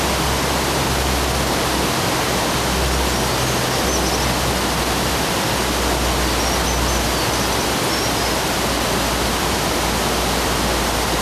瀑布路, 烏來里, Wulai Dist., New Taipei City - the waterfall
Facing the waterfall, Traffic sound, Birds call, The plane flew through
Zoom H2n MS+ XY
New Taipei City, Taiwan, 5 December 2016, ~10:00